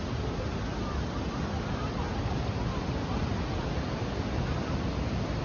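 Fast-flowing stream rushing over rocks in white-water rapids: a steady, loud hiss of water.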